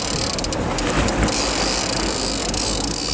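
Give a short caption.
Line-counter trolling reel ratcheting in clicks during the fight with a king salmon, over steady wind and boat noise.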